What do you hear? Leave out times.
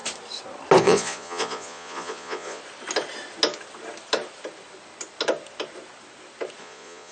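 Metal clicks and knocks of a drill press chuck being fitted with a bit and tightened, by hand and with a chuck key.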